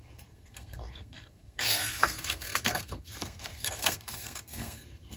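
A picture book's paper page being turned by hand: faint rustling and scraping with small clicks, starting about two seconds in and lasting a few seconds.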